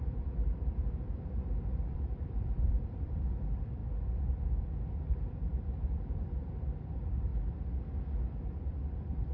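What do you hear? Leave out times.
Steady low road and tyre rumble inside the cabin of a Tesla Model 3 Highland electric car cruising on a country road, on Michelin e-Primacy 235/45-R18 tyres, with a faint steady hum.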